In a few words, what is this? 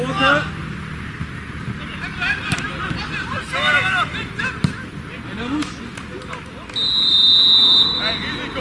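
referee whistle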